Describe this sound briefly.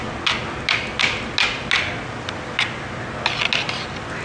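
Light metallic clicks and ticks, about a dozen at irregular spacing, as a coil of steel picture-hanging wire is handled and threaded into a small metal Euro hanger clip.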